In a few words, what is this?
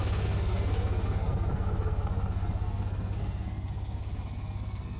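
tractor engine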